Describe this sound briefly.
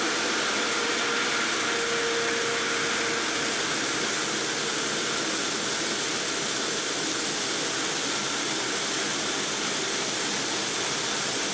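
Multi-blade granite block cutter running, its gang of large segmented circular saw blades cutting through a granite block. The noise is steady and even, with a few faint steady whining tones in it.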